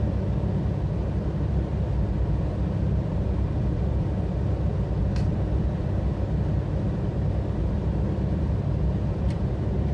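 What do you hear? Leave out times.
A steady low rumble of a running machine.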